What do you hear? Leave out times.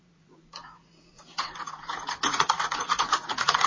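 Typing on a computer keyboard: a few scattered key clicks.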